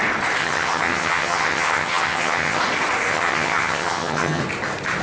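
Audience applauding: a dense patter of many hands clapping that starts suddenly and thins out near the end.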